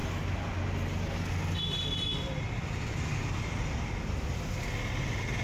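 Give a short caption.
Street traffic.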